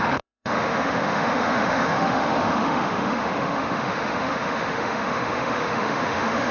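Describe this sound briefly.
Road traffic noise: cars passing close by over the steady hum of a Scania timber lorry's engine running while its crane works.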